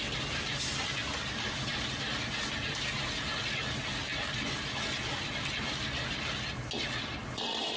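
Steady roar of a restaurant kitchen's wok burner and exhaust. About six and a half seconds in, a metal ladle knocks against the carbon-steel wok, and seasoning sauce poured into the hot wok sizzles briefly and loudly before the noise drops.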